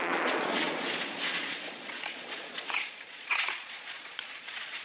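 The echo of a deer-hunting gunshot rolling through the woods and fading over about two seconds, followed by scattered crackles and rustles of dry leaves.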